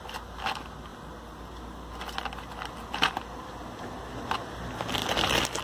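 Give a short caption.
A puppy eating from small plastic tubs, with scattered crunches and clicks as it chews and noses the containers, over a steady low rumble.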